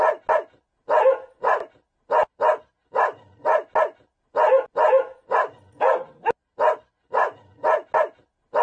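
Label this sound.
dog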